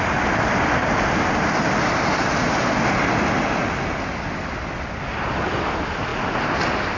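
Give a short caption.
Sea waves breaking and washing on a shore, the noise swelling and fading in two loud surges with quieter wash between, with wind on the microphone.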